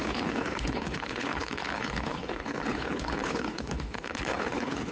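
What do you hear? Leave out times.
Large aerial fireworks display: a dense, unbroken barrage of shell bursts and crackling with a deep rumble underneath.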